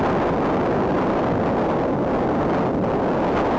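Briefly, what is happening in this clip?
Loud, steady wind rushing over the microphone of a glasses-mounted camera worn by a cyclist riding on a road.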